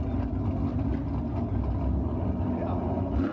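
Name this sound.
car engine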